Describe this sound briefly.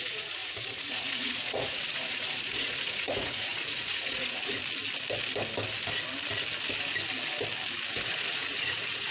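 Rice vermicelli stir-frying in a metal wok: a steady sizzle, broken by frequent sharp clacks and scrapes of a utensil against the pan as the noodles are tossed.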